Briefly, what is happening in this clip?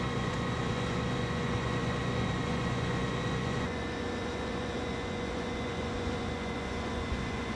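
Fire engine engines and pumps running steadily at a fire scene, a constant drone with held whining tones.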